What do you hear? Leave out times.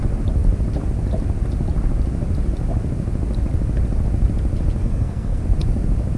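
Steady low rumble aboard a small outrigger fishing boat, with a few faint clicks scattered through it.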